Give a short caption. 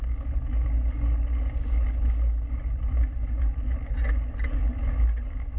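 Steady ride noise of a mountain bike rolling fast down a dirt track, picked up by a handlebar-mounted GoPro: a deep rumble of wind buffeting and tyre vibration, with scattered small ticks and rattles.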